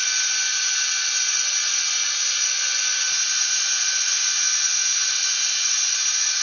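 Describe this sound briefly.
Metal lathe running, turning a metal shaft between chuck and centre: a steady high whine and hiss of the spindle and cut.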